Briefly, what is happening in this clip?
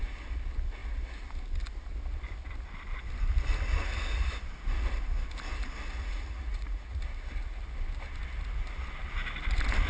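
Wind buffeting the microphone of a camera carried down a ski run, with a snowboard sliding and scraping on packed snow.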